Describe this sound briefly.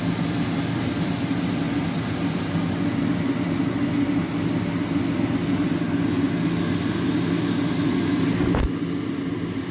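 Metalworking machine tool running with a steady hum.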